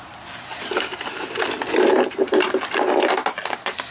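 Handling noise as two steel Sony F-97 dynamic microphones and their coiled cables are pulled out of a storage compartment: irregular rustling and clattering of cords and metal. It starts about half a second in and stops about a second before the end.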